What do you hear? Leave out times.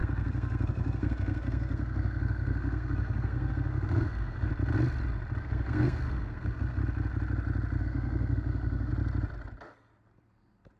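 A stock-exhaust 2015 Ducati Monster 821.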